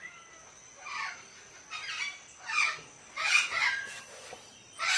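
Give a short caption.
Cats calling while mating, an Asian leopard cat paired with a Bengal cat: short breathy calls repeated over and over.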